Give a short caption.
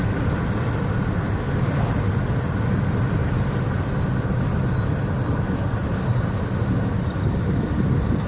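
Steady road and engine noise heard inside the cabin of a car driving along a road at an even speed.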